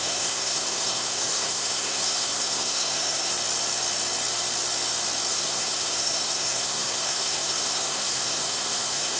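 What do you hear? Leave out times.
Refrigeration vacuum pump (a 7 CFM unit) running steadily while it pulls a vacuum on a refrigerator compressor.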